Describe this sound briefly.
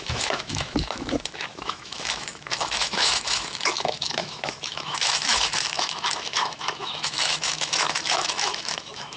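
Miniature schnauzer wolfing down dry kibble from a stainless steel bowl: rapid, continuous crunching and chewing, broken by a couple of brief pauses.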